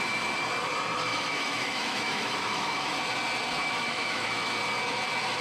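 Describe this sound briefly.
Kirby upright vacuum cleaner running steadily as it is pushed back and forth over carpet, a steady high whine over the motor noise.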